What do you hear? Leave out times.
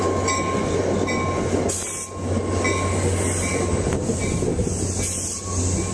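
NJ Transit commuter train rolling slowly into the station and coming to a stop.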